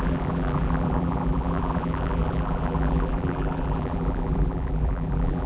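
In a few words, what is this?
car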